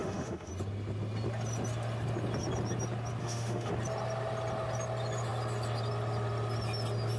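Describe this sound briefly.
Komatsu D53P crawler bulldozer's diesel engine running steadily under load as it pushes soil with its blade.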